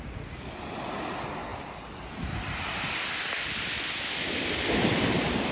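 Sea surf breaking on a pebble beach, a wave swelling louder from about halfway through, with wind rumbling on the microphone.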